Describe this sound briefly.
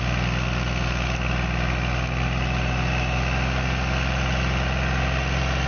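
Al-Ghazi tractor's diesel engine running at a steady speed while hitched to a heavily loaded sugarcane trolley, with a constant, unbroken engine note.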